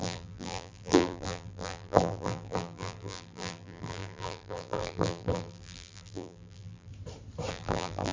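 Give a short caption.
Quick strokes and dabs of a large paintbrush loaded with runny acrylic on paper.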